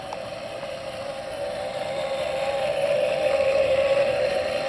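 Motorized fire tornado rig running: its 12-volt motor, overvolted to 32 volts, whirs steadily as it spins the mesh cylinder, with the rushing of the whirling flames. The sound grows louder over the first three seconds.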